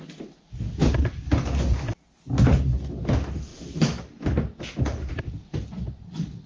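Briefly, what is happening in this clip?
Irregular thuds, knocks and scrapes of a plastic sit-on-top kayak on a concrete floor as a person climbs in and settles into the seat.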